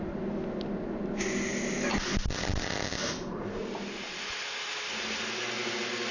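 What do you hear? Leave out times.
MIG welder laying short tack welds on car body steel, a few separate crackling bursts.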